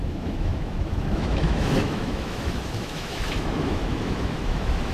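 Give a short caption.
Sea surf washing and surging, with wind buffeting the microphone as a low rumble; the wash swells a couple of times.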